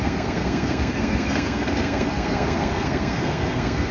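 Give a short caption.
Norfolk Southern mixed freight train's tank cars and covered hoppers rolling past steadily on the rails.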